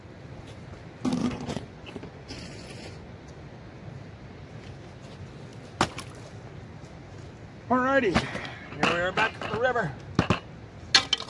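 A faint steady outdoor background broken by a few scattered sharp knocks and crunches. About seven and a half seconds in, a person's voice is heard for about two seconds, and two sharp clicks come near the end.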